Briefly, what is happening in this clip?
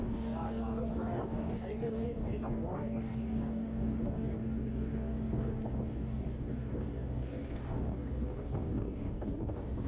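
A vehicle engine hums steadily with wind rushing in, heard from inside an open-windowed vehicle driving along a road.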